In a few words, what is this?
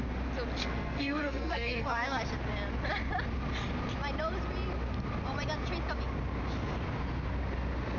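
city noise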